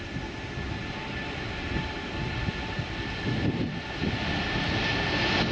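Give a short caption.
Boeing 777-300ER's twin GE90-115B turbofan engines at takeoff thrust.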